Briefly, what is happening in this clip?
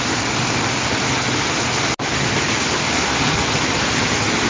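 Heavy rain pouring down steadily in a thunderstorm.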